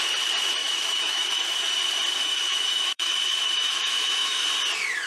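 Kenwood food processor motor running at full speed, chopping onion, garlic, ginger, green chilies and raw papaya, with a steady high whine over the whirr of the blade. It cuts out for an instant about three seconds in, and near the end the whine slides down as the motor is switched off and spins down.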